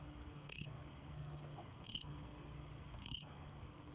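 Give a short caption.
A 곰귀뚜라미 cricket chirping, recorded at 23 °C.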